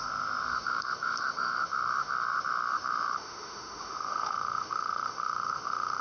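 An animal calling in a run of short, evenly spaced pulses, about three a second, in two bouts of about three seconds each. Two sharp clicks come about a second in.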